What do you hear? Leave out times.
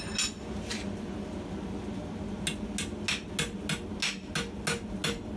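Hand hammer striking a red-hot steel bar clamped in a vise, bending the punched end over with sharp metallic blows. A few strikes come first.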